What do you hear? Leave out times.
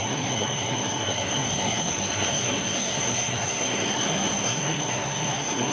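E5 series Shinkansen high-speed train pulling in along a station platform: a steady, loud rush of running noise with a constant high whine over it.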